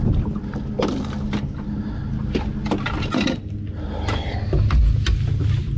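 Knocks and clatter as a landing net holding a bass is swung over the side and set down in an aluminium fishing boat, the net handle and rods bumping the hull and deck. The loudest knock comes about three seconds in, with a cluster more near the end, over a low steady hum.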